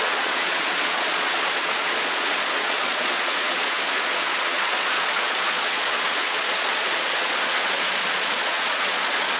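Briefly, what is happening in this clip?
Steady rushing of water in a koi holding tank, with a few brief splashes from the koi crowding at the surface.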